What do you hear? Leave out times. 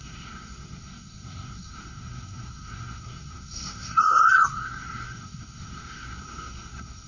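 Asian koel calling.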